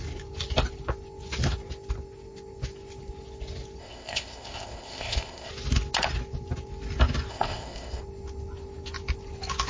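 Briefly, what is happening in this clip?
Knife cutting raw chicken into pieces on a wooden cutting board: irregular knocks of the blade against the board with some scraping.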